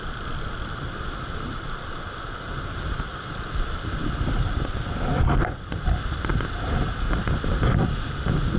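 Steady rush of water pouring over a weir dam. A hooked trout splashes at the surface about five and a half seconds in and again near the end.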